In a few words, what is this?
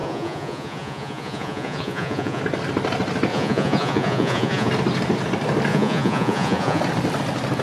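motor boat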